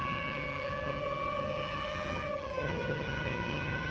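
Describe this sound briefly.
Naturally aspirated Cosworth GMA V12 engine of the Gordon Murray T.50, running on a dyno through a simulated lap at high revs.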